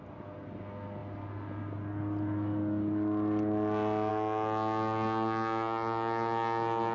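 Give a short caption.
A De Havilland DHC-2 Turbo Beaver floatplane's PT6A turboprop engine and propeller flying past overhead.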